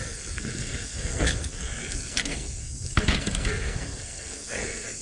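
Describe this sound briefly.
Mountain bike rolling fast down a dirt trail, heard from a bike- or body-mounted action camera: wind rumble on the microphone and tyre noise, with a few sharp clacks and rattles from the bike over bumps.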